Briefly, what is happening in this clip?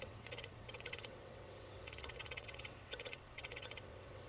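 Failing 2.5-inch hard drive from a Mac mini.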